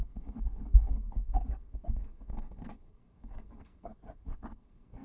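Fingertips rubbing and scratching a foam microphone windscreen up close: an irregular run of soft crackles and dull thumps, the loudest about a second in.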